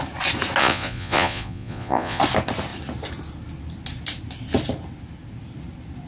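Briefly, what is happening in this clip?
Paper handling at a desk: pages of a bound workbook being turned and pressed flat.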